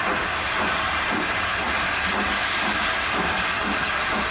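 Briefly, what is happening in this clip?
USATC S160 2-8-0 steam locomotive no. 5820 working a train, its exhaust beating in a steady rhythm over a constant hiss of steam.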